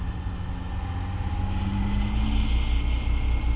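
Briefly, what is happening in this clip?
BMW motorcycle riding in traffic, with a low rumble and an engine whine that wavers at low speed.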